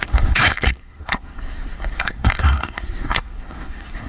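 Powder snow spraying over the camera in a loud rush for about the first second, then scattered crunches and scrapes of riding through deep powder, with wind rumbling on the microphone.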